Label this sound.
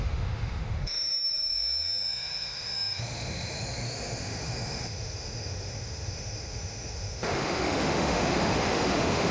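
jet engine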